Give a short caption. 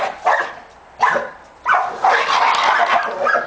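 Several dogs barking, yipping and whining almost without pause, broken by a few short lulls.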